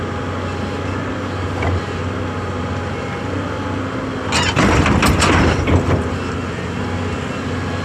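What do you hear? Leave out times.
2004 Volvo EC210BLC tracked excavator's diesel engine running steadily while the upper structure swings around on its slew.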